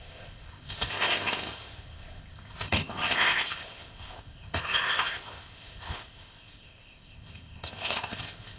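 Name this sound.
rake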